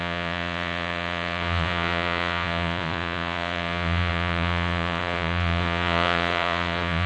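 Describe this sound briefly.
Toyota Innova engine running and revved up and down repeatedly, while exhaust smoke pours from the tailpipe during a carbon-cleaning (decarbonising) treatment that burns off engine and exhaust carbon.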